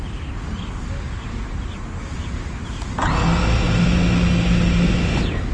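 FPV drone's electric motors spinning at idle on the ground: a steady whine of several pitches that starts abruptly about two and a half seconds in and cuts off about two seconds later, over a steady background hiss.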